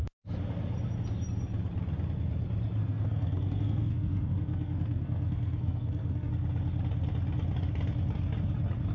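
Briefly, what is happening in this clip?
Harley-Davidson V-twin motorcycle engine running steadily under way.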